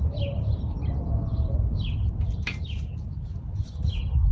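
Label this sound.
bird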